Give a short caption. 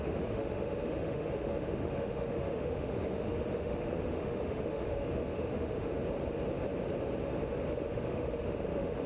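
Steady drone of a KC-135 tanker aircraft in flight, heard in the boom operator's pod: engine and airflow noise that holds unchanged throughout.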